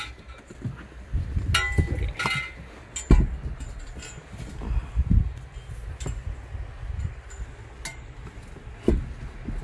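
The metal frame of a folding table clinking and clanking as it is pulled out and its legs are unfolded. There is a cluster of sharp metal knocks in the first few seconds and a few more later, over dull thumps from handling.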